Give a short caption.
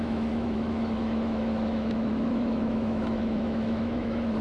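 Hyundai excavator's diesel engine and hydraulics running steadily, heard from inside the cab, with a constant hum while it travels carrying a concrete block from the bucket.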